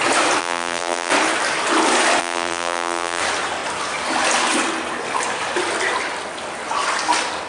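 Water splashing and sloshing as someone wades through the shallow flow of an underground river inside a concrete culvert pipe, feet dragging over a silty bottom. The sound swells and eases with the steps.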